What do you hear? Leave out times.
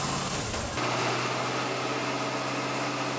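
Engine running steadily on a transmission dyno, driving a Powerglide with a transbrake.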